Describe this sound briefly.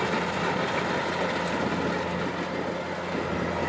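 Kubota DC-105X rice combine harvester at work: its diesel engine runs steadily under load along with the cutting and threshing machinery.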